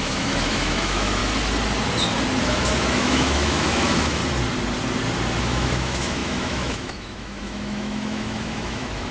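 Scania OmniCity double-decker bus heard from inside the passenger saloon while under way: a steady low diesel engine and drivetrain rumble with road noise. The sound drops off briefly about three quarters of the way through, as if easing off or changing gear, and then carries on a little quieter.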